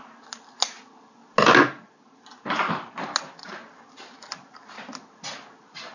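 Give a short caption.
Small crafting sounds at a table: scissors snipping, with light clicks and rustles of handling.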